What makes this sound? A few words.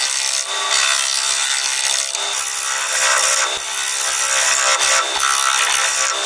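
wood lathe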